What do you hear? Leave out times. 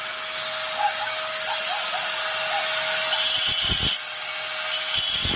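Handheld electric power tool boring into a cement wall.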